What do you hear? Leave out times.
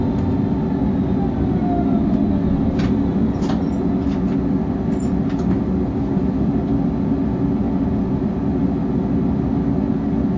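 Berlin S-Bahn electric train running along the track, heard from inside the driver's cab: a steady rumble of wheels on rails.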